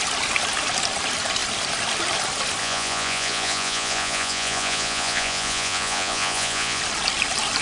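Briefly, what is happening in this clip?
Shallow rocky stream trickling over stones: a faint, steady rush of running water with light splashing.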